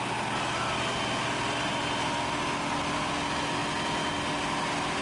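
Diesel engine of a tracked asphalt paver running steadily, with a constant low hum.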